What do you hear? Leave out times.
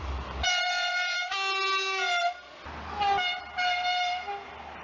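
Horns of SNCF passenger trains sounding over and over, a rapid string of short toots and longer held blasts at several different pitches, one train after another, each cut off abruptly. Between some blasts comes the rumble of a passing train.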